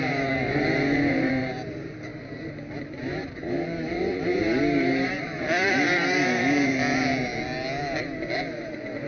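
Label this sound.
motorcycle engine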